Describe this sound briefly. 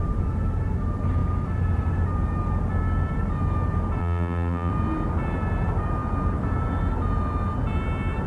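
A distant two-tone siren, alternating steadily between a higher and a lower pitch.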